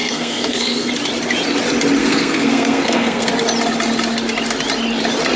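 Jhal muri being shaken in a hand-covered steel mixing tumbler: puffed rice and chanachur rattling fast and without a break against the metal, over a steady hum.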